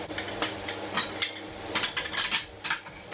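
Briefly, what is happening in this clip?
Crockery clinking and clattering: cups and plates being taken out of kitchen cupboards and set down, many sharp knocks and clinks over a steady low hum.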